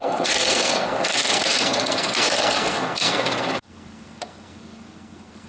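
Domestic knitting machine's carriage rattling across the metal needle bed in about four clattering surges, cutting off abruptly about two-thirds of the way through. After that only a couple of faint small clicks.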